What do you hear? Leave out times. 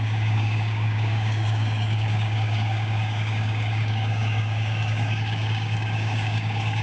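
New Holland 1545 combine harvester running steadily under load as it cuts and threshes rice, with a constant low hum.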